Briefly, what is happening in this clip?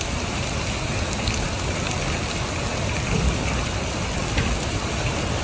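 Heavy rain pouring down onto a street, balconies and rooftops.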